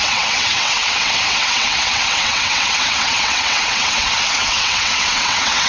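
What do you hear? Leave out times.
Garden hose spray nozzle jetting water into a metal coffee can to fill it.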